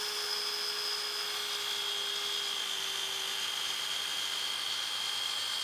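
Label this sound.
mitre saw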